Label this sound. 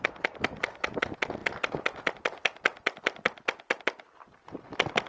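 paintball marker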